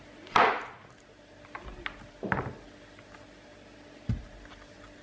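A knife cutting through a thick block of handmade soap: a sharp crack as the blade breaks through about half a second in, then a shorter crunching cut about two seconds later. A little over four seconds in, a dull thud as the cut slab of soap is set down on the table.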